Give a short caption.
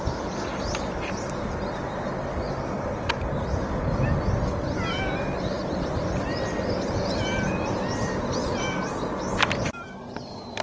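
Steady low drone of a distant hovercraft crossing the bay.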